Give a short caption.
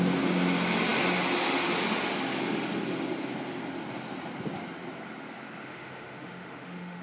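Class 158 diesel multiple unit departing.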